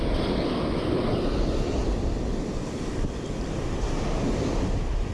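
Wind buffeting the microphone over the wash of breaking surf, a loud steady rumble.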